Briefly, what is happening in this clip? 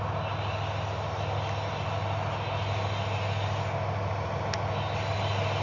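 Approaching Norfolk Southern diesel-electric locomotives heard from a distance: a steady low engine hum with a faint higher whine, growing slightly louder as the train nears.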